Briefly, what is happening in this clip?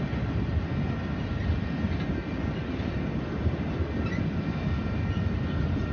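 Freight train of autorack cars rolling past: a steady rumble of wheels on rail, with a few faint steady high tones.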